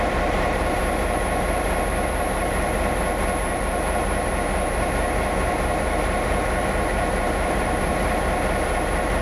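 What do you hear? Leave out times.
The diesel engine of an EMD G12 locomotive, an EMD 567 two-stroke V12, running steadily while the locomotive stands still. It gives an even low rumble with a thin high-pitched whine above it.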